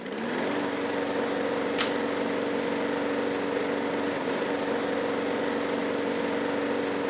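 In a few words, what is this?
lawn mower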